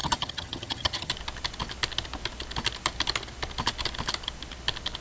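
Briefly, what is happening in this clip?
Typing on a computer keyboard.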